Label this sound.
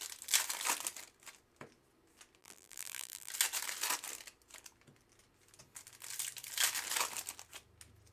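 card pack wrapper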